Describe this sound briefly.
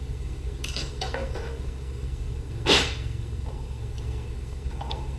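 Light clicks and rattles of hand-tool work on a Briggs & Stratton engine's carburetor linkage, over a steady low hum.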